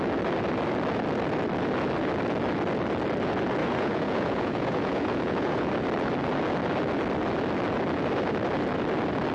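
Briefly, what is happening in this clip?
Loud, steady in-flight noise of a Mooney M20C light aircraft: its four-cylinder Lycoming engine and propeller blend with rushing air at cruise speed. The noise does not change through the whole stretch.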